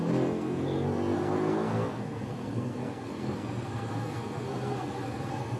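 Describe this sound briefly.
Street traffic.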